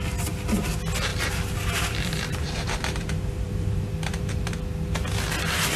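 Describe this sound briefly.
Cloth rag rubbing and wiping over the pump shaft and the inside of the metal housing, in several short bouts of scraping.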